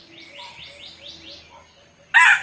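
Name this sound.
rooster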